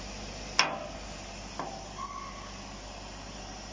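A steady low mechanical hum in the background, with a sharp click about a second in and a softer click a second later as small metal valve parts are handled.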